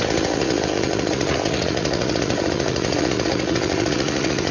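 Maruyama GKB2610E brush cutter's 26cc two-stroke engine running steadily, just pull-started, then cutting out shortly before the end.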